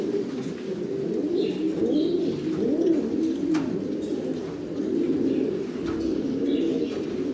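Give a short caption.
A loftful of Buchon Gaditano pouter pigeons cooing at once, a continuous tangle of overlapping low coos with no break. A few sharp clicks stand out now and then.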